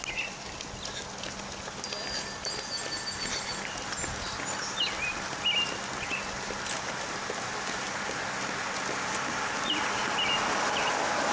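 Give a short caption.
A car passing on the road.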